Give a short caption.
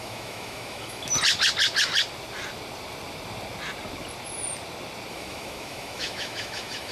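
Wild birds calling: three rapid rattling series of evenly spaced notes, the loudest sounds, with one sharp single call and scattered faint high chirps between them.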